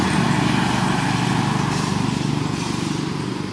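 A steady low motor rumble, loudest in the first second and slowly fading.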